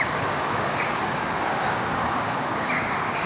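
Open-air ambience: a steady low background rumble with a few short, high bird chirps scattered through it.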